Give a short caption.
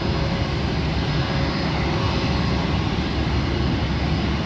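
Jet engines of a Boeing 787-9 airliner running steadily on the ground: an even rushing noise with a faint high whine.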